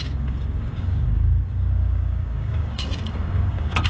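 A loud, uneven low rumble with a few sharp metallic clinks of hand tools and a socket extension against the truck's wheel hub and caliper bracket, near the start and again toward the end.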